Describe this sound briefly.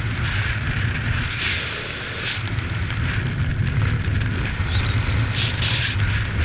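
Wind buffeting the microphone of a camera carried by a skydiver flying under an open parachute canopy.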